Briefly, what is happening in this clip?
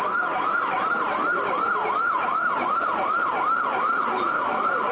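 Emergency vehicle siren in a fast yelp.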